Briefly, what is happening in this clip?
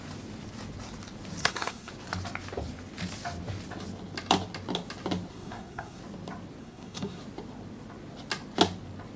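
Scattered clicks and light taps of a computer keyboard and mouse being worked, irregular.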